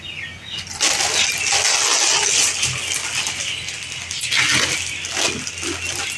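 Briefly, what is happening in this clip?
Plastic wrapping and shopping bags rustling and crinkling as packed clothes are handled, in several bursts.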